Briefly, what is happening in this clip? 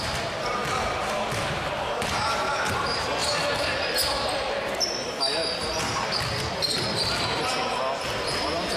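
Basketball game sounds in a large gym: the ball bouncing on the hardwood floor, sneakers squeaking and players calling out, all echoing in the hall.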